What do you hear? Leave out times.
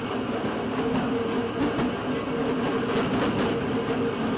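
Railroad motorcar (speeder) engine running steadily as it rolls along the track, with a steady drone and a few short clicks over the running noise.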